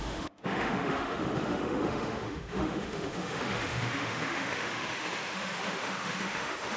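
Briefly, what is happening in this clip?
High-pressure washer lance spraying water onto a car's bodywork, a steady hiss of spray hitting the panels.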